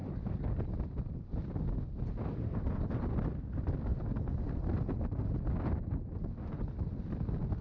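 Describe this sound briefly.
Wind rushing over the microphone of a mountain bike's camera during a fast descent on a dirt trail, with the rumble of the tyres and many knocks and rattles of the bike over bumps.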